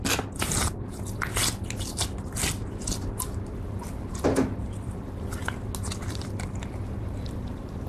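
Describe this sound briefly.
Thin plastic packaging crinkling and crackling in the hands as a packet of gel slime is opened and the slime is squeezed out of its bag.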